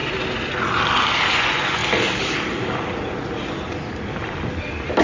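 Water poured from a measuring cup into a hot pan of fried rice and tomato sauce, hissing and sizzling, loudest a second or two in and then dying down. A wooden spoon stirs and knocks once against the stainless pan near the end.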